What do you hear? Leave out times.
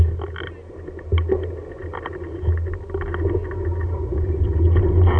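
Bicycle rolling along on tarmac: a steady rumble of tyres and frame vibration with scattered clicks and rattles.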